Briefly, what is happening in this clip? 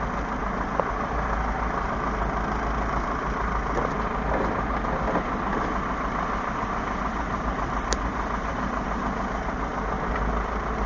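A vehicle's engine running as it drives slowly along a rough road, with road and wind noise.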